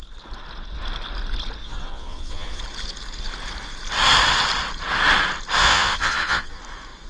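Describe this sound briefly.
Seawater sloshing and splashing against a surfer's camera and board, with a steady rumble on the microphone.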